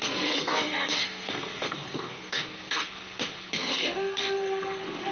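Minced garlic and chopped red chili sizzling in hot oil in a wok, while a metal spatula stirs them, scraping and clacking against the wok in sharp, irregular strokes.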